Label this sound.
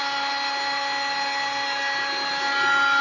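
electrical hum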